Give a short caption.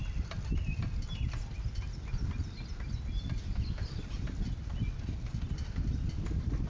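Low rumble of wind and handling noise on a moving phone microphone.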